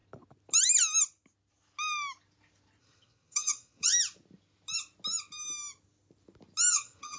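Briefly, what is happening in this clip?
Siberian husky chewing a squeaky pig toy, squeezing out a run of short, sharp squeaks.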